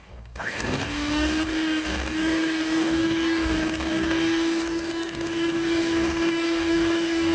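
Electric hand mixer switched on about half a second in, its motor whine rising quickly, then running at a steady speed with its beaters whirring through cake batter.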